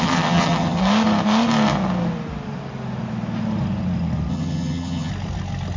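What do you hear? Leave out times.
Jeep Cherokee XJ engine revved in quick repeated blips, dropping back between them.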